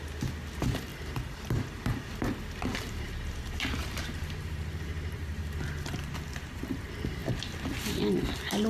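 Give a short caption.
A plastic spatula stirs and folds thick batter in a plastic mixing bowl, giving soft irregular clicks and knocks of the spatula against the bowl. A low steady hum runs underneath.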